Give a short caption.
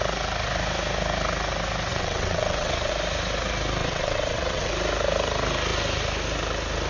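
Airbus H145 helicopter lifting off and climbing away, with a steady loud rotor and twin-turbine noise.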